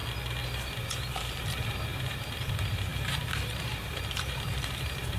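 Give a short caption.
A few sharp, scattered clicks and scrapes of a knife blade against a split young coconut as the soft flesh is scooped out, over a steady low hum.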